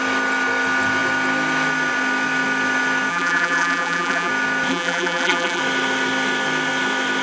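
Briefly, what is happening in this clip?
Mito MX 100 stand mixer's motor whirring as its wire whisk beats eggs and sugar in a steel bowl.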